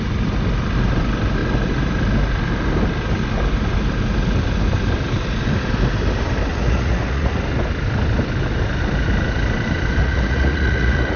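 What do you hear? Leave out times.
Honda CRF motorcycle being ridden, its engine running steadily under a heavy low rumble of wind and road noise, with the engine's pitch drifting slightly up and down.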